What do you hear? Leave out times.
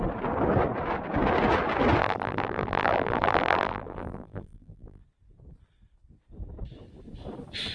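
Gusty wind buffeting the camera microphone, a rough rumbling noise that swells and falls in gusts.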